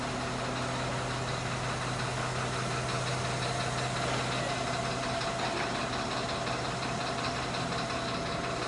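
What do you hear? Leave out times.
Heavy diesel engine running steadily.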